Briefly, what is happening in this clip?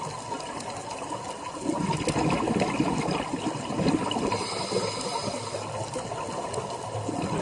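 Scuba diving heard through an underwater camera: a steady wash of moving water.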